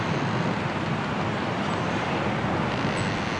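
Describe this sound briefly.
Strong wind blowing steadily in a snowstorm, an even rushing noise with no let-up.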